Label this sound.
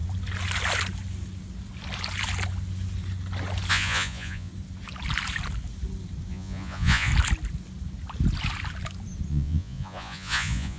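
water splashing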